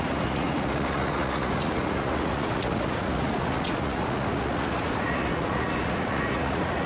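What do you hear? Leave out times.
Steady wash of rain and city street traffic, with a few sharp ticks scattered through it.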